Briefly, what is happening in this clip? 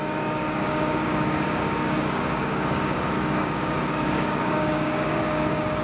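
Subway track-maintenance work car's engine running with a steady hum and whine.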